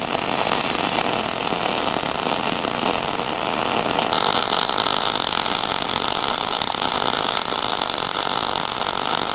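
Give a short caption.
Electric arc welding on steel: a short arc strike, two brief blips.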